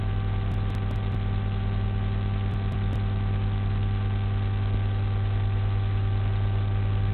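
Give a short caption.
Steady electrical mains hum from the audio line, with several fixed tones over a constant hiss and no change in level.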